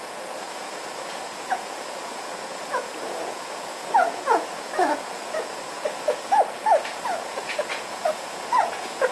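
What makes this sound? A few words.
puppy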